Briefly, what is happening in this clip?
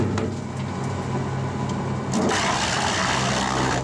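Electric-motor-driven disc wood chipper running with a steady hum.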